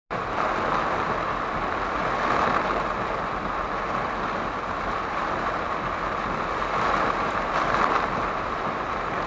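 Heavy rain on a moving car, heard from inside the cabin as a steady loud rush, with tyres running through water on the flooded road. It starts suddenly just after the opening.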